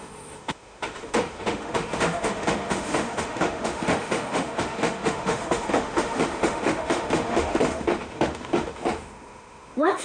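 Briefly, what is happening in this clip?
Weilan BabyAlpha robot dog walking: its leg servos whir, with a quick, regular ticking of steps.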